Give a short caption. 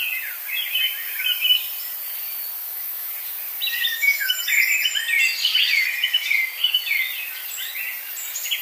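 Wild birds chirping and singing, many short calls overlapping.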